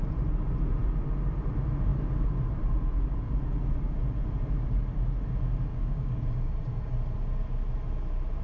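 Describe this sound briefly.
A car driving along a city street.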